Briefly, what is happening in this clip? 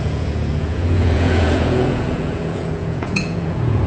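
A motor vehicle engine running close by.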